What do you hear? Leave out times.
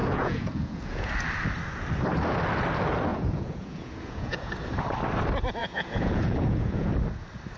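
Wind rushing over the microphone of a camera mounted on a swinging, bouncing Slingshot reverse-bungee ride capsule.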